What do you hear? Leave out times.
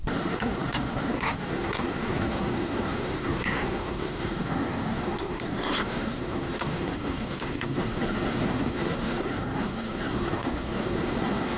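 Sliced mushrooms sizzling in a small camping frying pan, with a metal spork stirring them and clicking against the pan at irregular moments.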